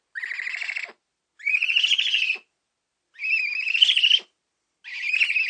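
Eagle owl giving a series of harsh, raspy screeching calls, about five in a row, each just under a second long and rising slightly in pitch, with short gaps between them.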